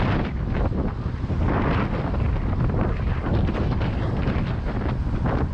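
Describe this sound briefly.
Loud wind buffeting the action camera's microphone as the bike rolls along, a constant low rumble that swells and fades in gusts.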